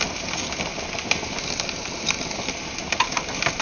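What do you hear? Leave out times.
Fried rice with onion, chillies and turmeric sizzling in hot oil in a wok: a steady hiss with fine crackles.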